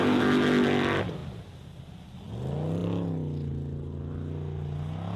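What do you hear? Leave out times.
Formula Offroad race buggy's engine at full throttle as its paddle tyres throw water while it skims across a river.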